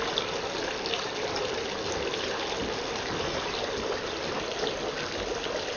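Garden fountains splashing and trickling steadily: water falling from the bowls of a tiered stone fountain into its basin.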